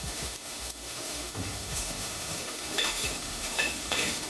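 Frying food sizzling as dry-fried omena are added to the pot of tomato and onion sauce, with a metal spoon scraping the fish out of a stainless steel frying pan several times in the second half.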